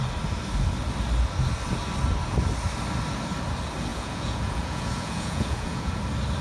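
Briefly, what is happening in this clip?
Jet airliner engines running at taxi power: a steady whine over a low, uneven rumble.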